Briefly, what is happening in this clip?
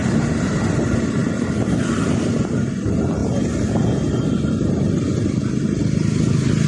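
Riding a motor scooter along a town street: steady wind noise on the microphone over the scooter's engine and passing motorcycle traffic.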